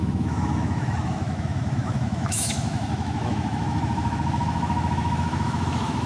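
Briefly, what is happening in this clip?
A motor vehicle's engine running steadily with a low rumble and a faint steady whine.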